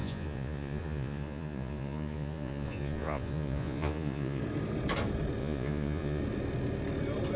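Diesel engine of a Merlo P27.6 Plus compact telehandler running steadily while it lifts a mower conditioner. A few sharp clicks and knocks come over the engine sound.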